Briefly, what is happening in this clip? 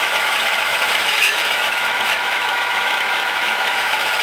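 Homemade electric wood lathe running steadily with a whine, while a hand-held turning tool scrapes the spinning wooden spindle, with a rough cutting hiss and occasional small clicks.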